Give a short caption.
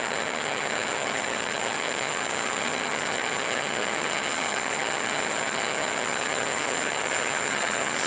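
GE P42 diesel locomotive and its passenger train pulling slowly out over station switches.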